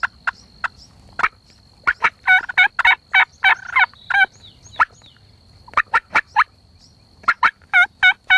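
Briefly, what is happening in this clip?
Wild Rio Grande turkey gobblers gobbling: five bouts of rattling gobbles, some running together, with quiet gaps between them. A few sharp clicks fall in the gaps.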